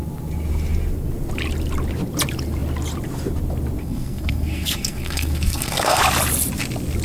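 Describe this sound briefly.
Splashing and sloshing water as a hooked speckled trout is fought and reeled up to the side of a boat.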